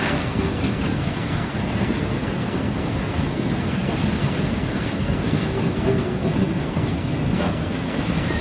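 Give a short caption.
Freight train rolling past on the adjacent track: a steady rumble of wheels on rail with occasional clacks, and intermittent high-pitched wheel squeals.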